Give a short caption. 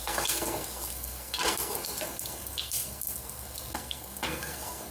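Salmon balls being lifted out of a frying pan with a metal slotted spoon and a wooden spatula, the utensils clinking and scraping on the pan.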